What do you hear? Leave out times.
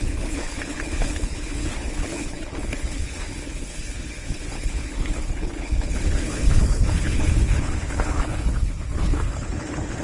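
Hardtail mountain bike descending a dirt and gravel trail: tyres rolling over the loose surface with wind buffeting the microphone, and a few knocks and rattles from the bike over bumps.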